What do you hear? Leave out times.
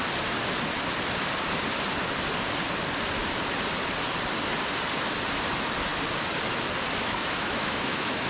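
A small waterfall in a rocky creek, water pouring steeply down between large boulders: a loud, steady rush of water.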